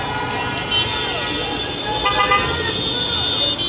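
A car horn sounding in a held blast of a few seconds over traffic noise, with voices calling out.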